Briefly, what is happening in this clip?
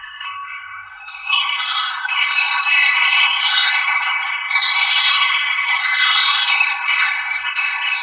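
Homemade wind chime of tubes hanging from a wooden bar, set swinging by hand.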